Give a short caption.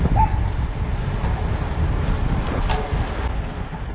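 Wind buffeting the microphone of a camera on a moving road bicycle.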